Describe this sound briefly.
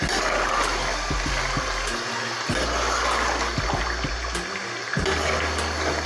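Chicken curry liquid bubbling in a pot on high flame while potatoes are added and stirred in.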